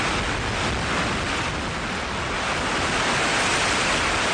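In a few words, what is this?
rushing noise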